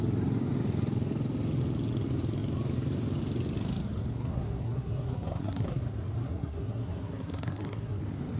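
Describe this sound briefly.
A pack of quarter midget race cars with single-cylinder Briggs & Stratton Animal engines running together on the track, a steady drone of many small engines.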